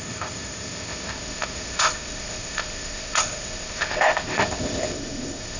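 Portable butane camping stove being handled and set up: two sharp clicks about a second and a half apart, then a quick run of smaller clicks and knocks.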